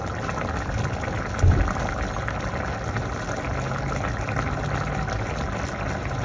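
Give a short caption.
Rice and chicken broth bubbling at a boil in a steel pot, a steady watery hiss as the grains cook down and soak up the water before being steamed on dum.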